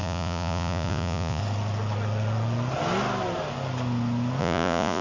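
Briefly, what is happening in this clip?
Off-road race vehicle engines idling steadily.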